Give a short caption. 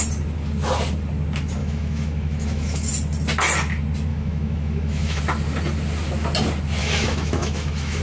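Cardboard being handled and slid about, with a few short scrapes and rustles.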